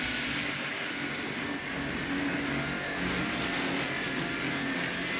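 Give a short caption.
A motor or engine running loudly.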